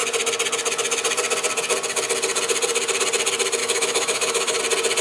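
DeWalt scroll saw running, its fine reciprocating blade cutting slowly through thin wood: a steady, rapid rasping buzz over a constant hum.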